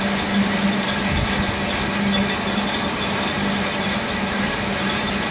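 Steady mechanical noise of running machinery, with a constant low hum under a hiss that does not let up.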